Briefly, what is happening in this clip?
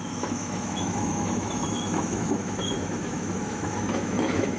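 Komatsu PC200LC crawler excavator travelling onto a low-loader trailer's timber deck: its diesel engine runs steadily under the clank of its steel tracks.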